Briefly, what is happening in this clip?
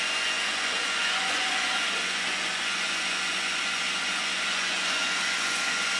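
iRobot Roomba 980 robot vacuum running across a tile floor: a steady noise from its motors and brushes, with a faint high whine.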